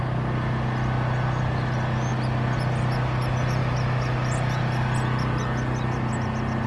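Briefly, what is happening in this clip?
High, thin whistled seabird calls.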